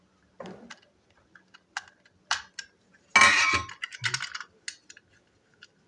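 Plastic toy-train parts being handled and taken apart on a tabletop: scattered small hard clicks, with a louder scraping rattle about three and a half seconds in.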